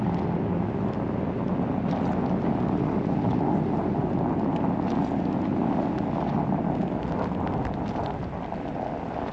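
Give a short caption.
Car driving on a snow-covered road: steady engine and tyre noise, with wind noise on the microphone.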